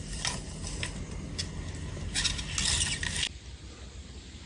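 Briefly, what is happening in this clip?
Small gravel crunching and scraping as a toy bulldozer's blade is pushed through it on a hard floor.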